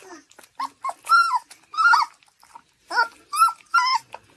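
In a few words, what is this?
puppy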